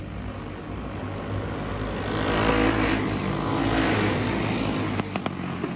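Racing karts with single-cylinder clone engines passing close by at full throttle. The engine note swells to its loudest a few seconds in as the karts go past, then fades as they run on into the turn.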